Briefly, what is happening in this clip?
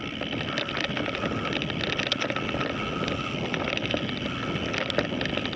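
Mountain bike riding down a dirt singletrack, heard from a camera mounted on the bike: a continuous rush of knobby tyres on dirt and wind on the microphone, with many short rattles and clicks from the bike and the brush.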